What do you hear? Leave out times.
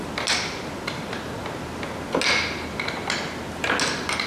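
Irregular metallic clicks and clinks, some with a brief ring, as a dirt bike's rear brake caliper and its metal bracket are handled and shifted.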